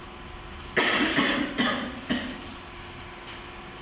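A woman coughing, a short run of about four coughs starting about a second in.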